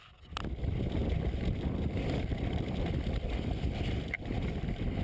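Mountain bike rolling fast down a dirt trail, heard through a camera mounted low on the bike: a steady, heavy rumble of tyre and wind noise, with a sharp knock about four seconds in.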